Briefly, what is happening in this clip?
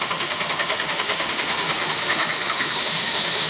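1.5-inch scale live-steam ALCO Northern locomotive working a riding train.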